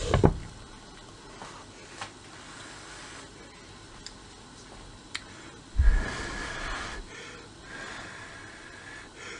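A glass pan lid clatters back down onto a frying pan, then the covered pan of cubed zucchini hisses faintly as it steams and braises. About five and a half seconds in there is a sudden low thump with a short burst of hiss.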